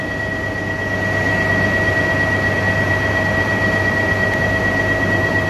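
A stationary E3-series Shinkansen train's equipment running at the platform with its doors open: a steady low hum with a constant high-pitched tone over it, in a reverberant underground station.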